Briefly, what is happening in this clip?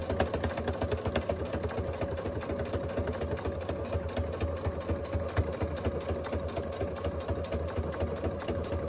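Computerized sewing machine running a straight stitch through fabric, with a steady rapid rattle and motor hum.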